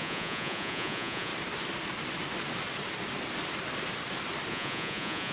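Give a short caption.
Jungle ambience recording: a small rapids rushing steadily under a constant high insect drone.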